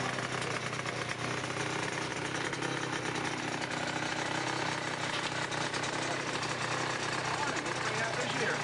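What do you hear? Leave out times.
A motorcycle engine runs steadily.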